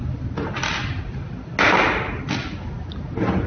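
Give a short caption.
Metal parts of a fingerprint door lock being handled during assembly: scattered clicks and knocks.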